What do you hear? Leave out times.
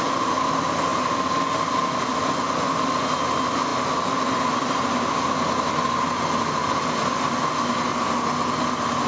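Large circular stone saw cutting through a stone slab.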